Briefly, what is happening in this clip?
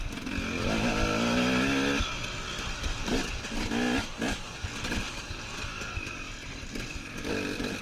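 KTM EXC enduro motorcycle engine revving up and falling back again and again as the throttle is worked, with a few sharp knocks and rattles from the bike over rough ground.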